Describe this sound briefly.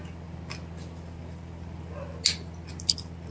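Someone eating fuchka (pani puri) fast: scattered crisp crunches and chewing sounds.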